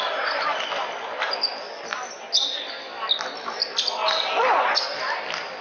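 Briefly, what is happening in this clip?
Basketball bouncing on a hardwood court amid a game in a large echoing sports hall, with repeated sharp impacts over indistinct shouting and chatter from players and spectators.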